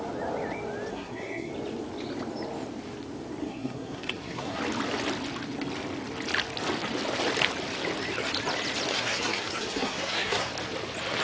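Paddle strokes splashing and water sloshing as an inflatable canoe is paddled away from the bank, starting about four seconds in. Small birds chirp.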